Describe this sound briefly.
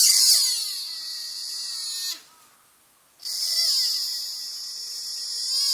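A sika deer fawn bleating "bee-bee" in four long bouts of high, wavering squeals, each sliding down in pitch; it is a strange call that fawns make when in a good mood.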